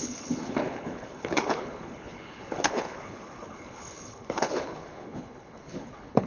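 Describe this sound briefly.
Firecrackers going off in an irregular string of bangs and pops, some trailing a short rumble.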